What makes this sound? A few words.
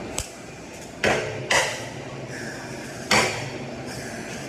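metal knock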